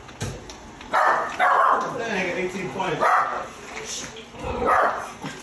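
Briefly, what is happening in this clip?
A dog barking.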